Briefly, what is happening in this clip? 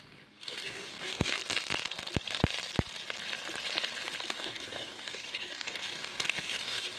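An egg sizzling in hot oil in a steel wok.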